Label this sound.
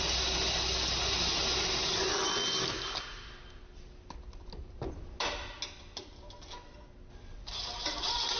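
power drill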